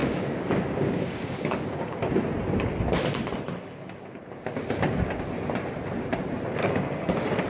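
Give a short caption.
New Year's Eve fireworks and firecrackers going off all around: a dense, continuous crackle of bangs and reports.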